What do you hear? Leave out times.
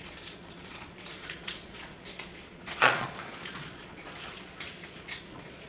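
Small hard plastic and metal Beyblade Burst top parts clicking and clattering as they are handled at a table, with light crinkling of plastic wrappers.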